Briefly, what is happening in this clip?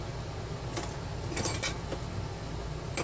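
Small metal hand tools clinking and tapping: a few separate sharp clicks.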